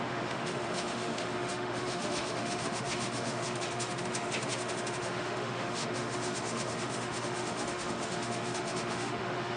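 Rapid scratchy scrubbing strokes of a cotton swab working baking soda paste into a corroded battery terminal, starting about two seconds in and stopping near the end. A steady low hum runs underneath.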